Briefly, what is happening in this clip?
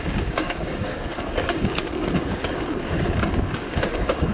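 Mountain bike riding a dirt singletrack strewn with leaves: the tyres rolling over leaves and dirt, with frequent clicks and rattles from the bike, under a steady low rumble of wind on the camera's microphone.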